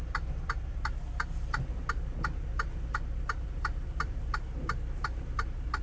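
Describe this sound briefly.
A Freightliner semi truck's diesel engine idles with a steady low rumble heard from inside the cab. Over it.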